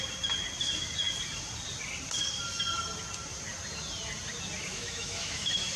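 Forest ambience: a steady high insect drone, with a few runs of short, high repeated chirps and a single sharp click a little before the middle.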